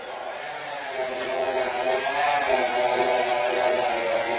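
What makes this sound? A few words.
chainsaw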